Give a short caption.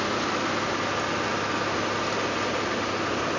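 Diesel engine of a tracked asphalt paver running steadily while the machine lays asphalt.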